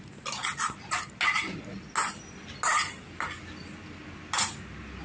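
Metal spatula scraping and knocking saucy soya chunks out of a metal wok onto a plate: about nine short scrapes and clinks, which stop about four and a half seconds in.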